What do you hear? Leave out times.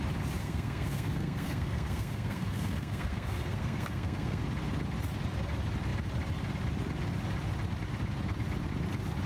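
Vehicle engines idling in stopped traffic: a steady low rumble, including the motorcycle and the jeepney alongside it.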